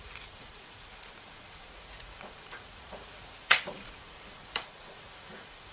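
Knitting needles clicking faintly now and then as stitches are worked, over near silence; the clearest click comes a little after three and a half seconds in.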